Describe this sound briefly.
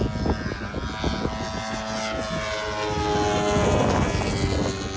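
Giant RC Cub's DLE-170 twin-cylinder two-stroke gas engine and propeller droning as the plane makes a low pass.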